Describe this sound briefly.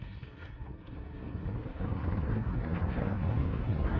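Wind buffeting a helmet camera's microphone and mountain-bike tyres rattling over a loose dirt and gravel trail on a fast descent, the noise swelling as speed builds.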